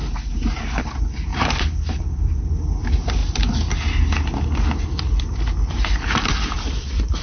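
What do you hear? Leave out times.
Pages of a picture book being turned and the book handled: paper rustling and crinkling, with a few sharper flaps of a page, over a steady low rumble.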